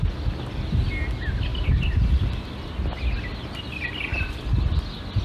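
Small birds chirping among trees: short, high chirps in two clusters, about half a second in and again around three and a half seconds in. Beneath them runs a low, uneven rumble with a few louder swells.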